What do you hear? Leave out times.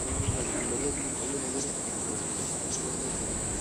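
Steady high-pitched drone of insects in forest scrub.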